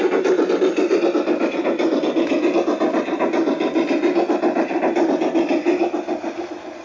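A sound module in a G-scale model D&RGW C-16 2-8-0 steam locomotive plays rapid steam chuffing through its small speaker as the train runs. The sound fades near the end as the train moves away.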